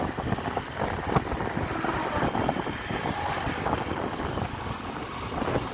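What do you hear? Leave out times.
Motorcycles running at road speed, heard from a moving motorcycle, with wind rushing over the microphone.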